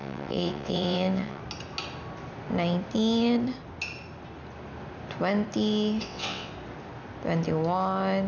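Metal spoon clinking and scraping against a mug and a glass mixing bowl as evaporated milk is spooned in, one spoonful about every two seconds, with a voice counting the spoonfuls in between.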